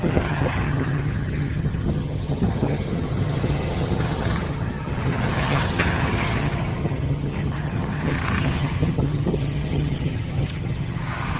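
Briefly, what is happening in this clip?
Wind buffeting the microphone.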